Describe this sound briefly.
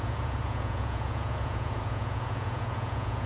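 Diesel railcars idling with a steady low rumble while being coupled.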